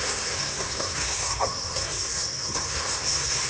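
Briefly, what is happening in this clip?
Thick spice paste sizzling in a metal kadai while a wooden spatula stirs and scrapes it, with a few light scrapes against the pan. The masala is being fried down until the oil starts to separate.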